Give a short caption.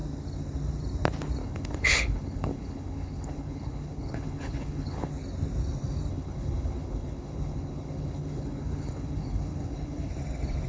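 Insects chirping in a steady pulsing rhythm over a low, steady mechanical hum, with a few brief clicks.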